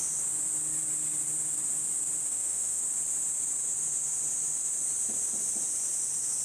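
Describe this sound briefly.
A steady, high-pitched chorus of singing insects, unbroken throughout, with a faint low hum beneath it.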